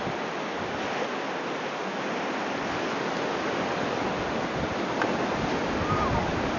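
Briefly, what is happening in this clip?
Steady, even wash of sea surf on a sandy beach.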